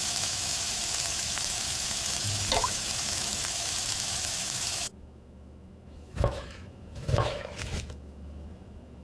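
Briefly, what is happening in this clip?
Sharp knocks and clicks, including a quick run of clicks.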